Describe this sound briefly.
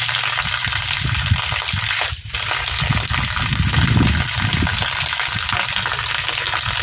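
Water from a hose pouring in a steady stream and splashing onto a person and the ground below, a continuous hissing spatter with a few brief breaks in it.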